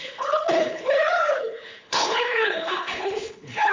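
Excited laughing and shrieking voices during a game of flip cup, with two sharp smacks, one under a second in and one about two seconds in, from a red plastic cup being flipped onto the wooden table or from hands.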